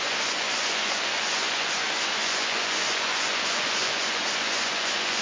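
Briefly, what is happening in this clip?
Steady, unbroken rushing of a waterfall, an even hiss strongest in the upper range.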